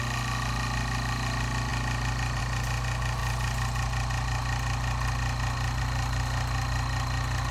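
Small electric air compressor running steadily with a low hum, pumping up its little air tank toward the pressure switch's cut-off.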